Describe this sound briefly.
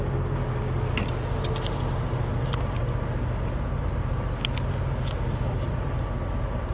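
Diesel-hauled commuter train pulling away down the line.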